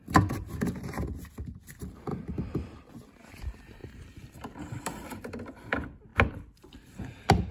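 Plastic clicks and knocks from a Porsche Boxster's oil filler cap being twisted shut and its long dipstick being pushed back down the tube, with a few sharper taps around the middle and near the end.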